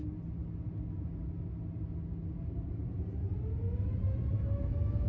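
Boeing 787-9 turbofan engine heard from inside the cabin: a steady low rumble, then from about three seconds in a whine that rises in pitch and grows louder as the engine spools up for take-off.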